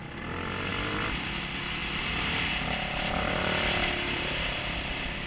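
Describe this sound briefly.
Enduro motorcycle engines running, heard from the saddle of one bike on a dirt track with other bikes close ahead.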